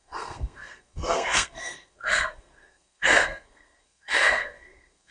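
A woman breathing hard from exertion during dumbbell swings: short, forceful exhales about once a second, with quiet gaps between.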